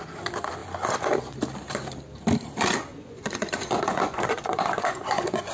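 Cardboard box being handled and worked open, with irregular rustling, scraping and sharp little clicks of the card flaps and packaging.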